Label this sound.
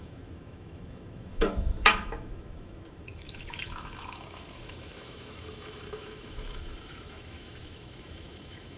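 pouring drink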